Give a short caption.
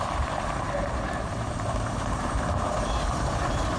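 Pickup truck towing a 40-foot shipping container on a dolly trailer across gravel: a steady engine and rolling rumble with a few scattered clicks and rattles.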